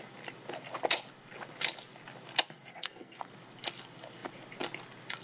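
A person eating chewy cold spicy noodles close to a microphone: slurping and chewing, with sharp wet mouth clicks every second or so.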